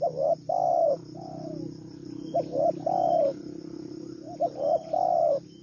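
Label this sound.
dove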